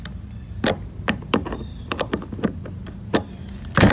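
Irregular light clicks and taps, about two or three a second, of hands handling the screwed-on plastic fins and kayak hull, with a loud knock right at the end.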